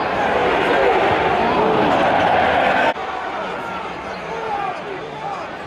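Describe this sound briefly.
Football crowd in the stands chanting and shouting, many voices at once.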